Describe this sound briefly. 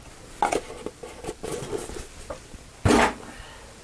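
Hands opening and handling a trading card box and its packaging: scattered light taps, rustles and clacks.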